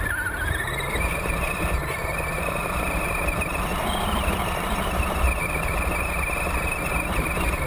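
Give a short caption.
Radio-controlled truck's motor and drivetrain whining, the pitch gliding up and down with the throttle as it drives through shallow water and over sand, over a steady rumble of tyres and water.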